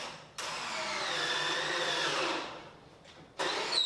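Power drill driving screws into a wooden Adirondack chair, running in two bursts: one of about two seconds starting about half a second in, then another near the end with a high whine that rises in pitch.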